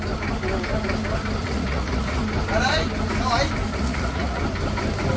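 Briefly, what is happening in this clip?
A wooden boat's engine running steadily.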